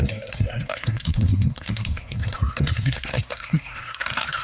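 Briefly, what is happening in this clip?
Dry crop stubble burning in a field fire, crackling and popping densely over a low, uneven rumble.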